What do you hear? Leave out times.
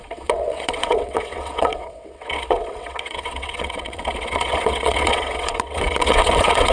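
Wind rumble on the microphone and a mountain bike rattling over a rough dirt trail at speed.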